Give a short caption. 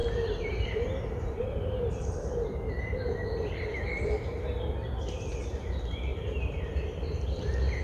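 Several songbirds chirping and singing in short scattered phrases over a steady low rumble.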